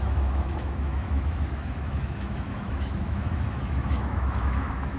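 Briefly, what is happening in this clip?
Double-stack intermodal well cars of a freight train rolling past, a steady heavy rumble of steel wheels on rail.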